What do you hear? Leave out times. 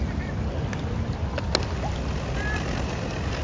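Birds calling in the background.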